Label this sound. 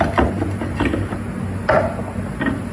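motor disassembly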